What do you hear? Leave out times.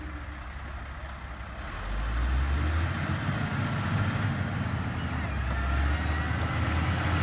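LiuGong 4180D motor grader's diesel engine running under load while grading dirt, its note stepping up in pitch a few times.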